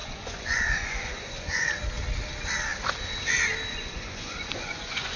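A crow cawing four times, about once a second, with a low rumble of wind on the microphone.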